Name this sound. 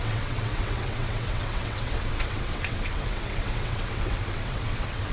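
rain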